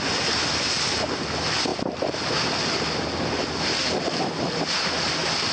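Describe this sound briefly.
Wind buffeting the microphone and water rushing and splashing past a moving boat, with a faint steady low hum underneath.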